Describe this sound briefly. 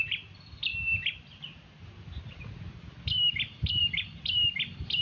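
Red-headed prenjak (tailorbird) calling.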